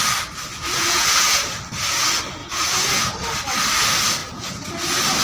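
A long straightedge (screed batten) scraping over fresh cement plaster on a wall: a run of about seven scraping strokes, each under a second, with short breaks between. This is the plaster being ruled off level while it is still wet.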